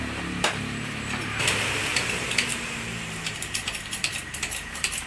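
Irregular metallic clicks and rattles from a hydraulic bottle jack being worked by hand while lying on its side against a steel press frame.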